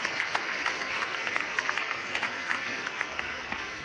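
Audience applauding, a dense patter of many hands clapping, which begins to die down toward the end.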